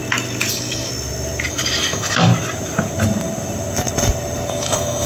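Xiaomi Mi Smart Projector 2 Pro's cooling fan running with a faint steady hum, joined by a steady higher tone about two and a half seconds in. Scattered light clicks and knocks sound over it, the loudest about two and a half seconds in.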